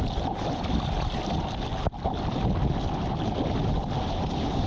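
Ocean surf and rushing water with wind buffeting the microphone: a dense, steady rush that drops out for an instant about one and a half seconds in.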